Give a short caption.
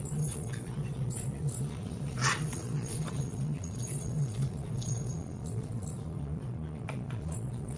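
Puppies playing with toys on a bare floor: a few short clicks and rattles and occasional brief puppy whimpers over a steady low hum.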